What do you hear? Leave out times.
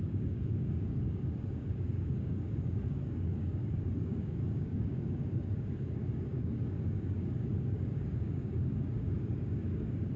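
Steady low drone of an airliner's engines and rushing air, heard inside the passenger cabin.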